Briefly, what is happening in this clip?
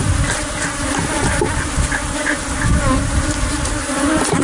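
A honeybee colony buzzing steadily around an opened hive, with scattered clicks and knocks from the frames being handled.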